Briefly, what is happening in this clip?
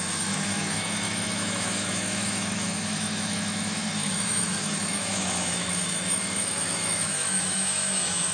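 RC car doing a burnout on the spot: its motor spins the wheels up to a high, steady whine over the rumble of the spinning tyres.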